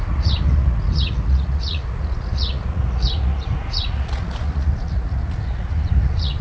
Chapel Fields, Helperthorpe, Malton, UK - approaching thunderstorm ...
approaching thunderstorm ... mics through pre-amp in a SASS ... traffic noise etc ... bird calls ... collared dove ... house sparrow ... tree sparrow ... wood pigeon ... house martin ... starling ...